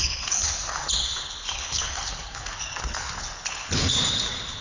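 Table tennis rally: the ball clicking off the bats and table in a quick exchange, with short high shoe squeaks on the hall floor. A heavy thud about four seconds in is the loudest sound.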